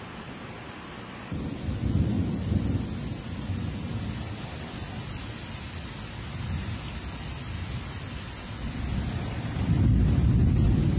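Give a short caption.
Heavy tropical monsoon rain pouring down steadily, with rumbles of thunder.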